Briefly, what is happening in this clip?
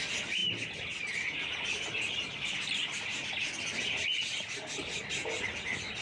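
A cage of young quail chicks peeping and chirping without pause, many calls overlapping, with a few louder single chirps now and then.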